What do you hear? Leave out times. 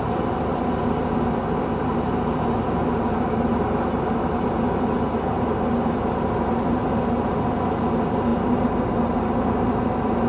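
Steady engine and propeller drone with airflow noise, heard from inside the cockpit of an Esqual VM-1 (Arion Lightning) light sport plane descending on final approach.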